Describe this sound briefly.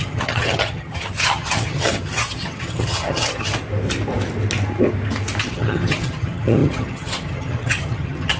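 Two people eating egg rolls: irregular wet clicks of chewing and lip smacking, mixed with crinkling of the paper tissue wrappers, over a steady low hum.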